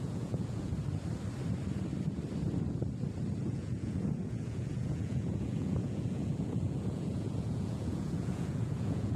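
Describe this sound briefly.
Surf breaking steadily on a sandy beach, a continuous loud rush of waves, with wind buffeting the microphone and adding a low rumble.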